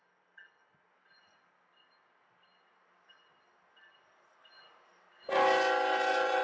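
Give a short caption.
Union Pacific diesel freight locomotives sounding their multi-note air horn in three blasts.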